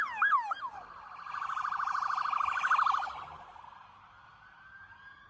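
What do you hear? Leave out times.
Sirens of several passing police cruisers, sounding in short bursts one after another.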